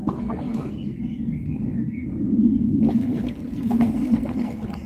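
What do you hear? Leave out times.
Lakeside ambience: a steady low rush of wind and lapping water.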